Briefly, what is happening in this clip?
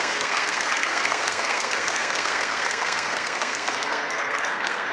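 Audience applauding, loud and sustained.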